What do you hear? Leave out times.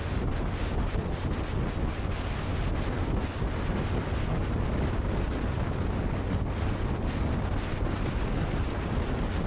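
Steady wind noise buffeting the microphone of a camera on a motorcycle travelling at highway speed, with a low rumble beneath it.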